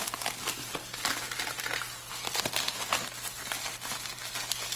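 Plastic bubble mailer crinkling and crackling as hands pull it open, with many small sharp clicks.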